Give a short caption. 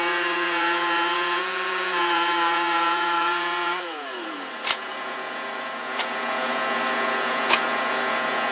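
Portable band sawmill running as its blade cuts pine logs. The engine note drops away and climbs back up several times as the saw is throttled down and brought back up between passes.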